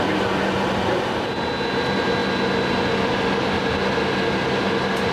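Steady drone of the AC-130J's four turboprop engines and propellers heard inside the cockpit, a dense rushing noise with a few steady hum tones running through it; a faint high whine joins about one and a half seconds in.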